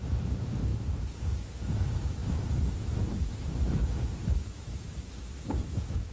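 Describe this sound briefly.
Wind buffeting the microphone: a loud, unsteady low rumble with no clear pitch.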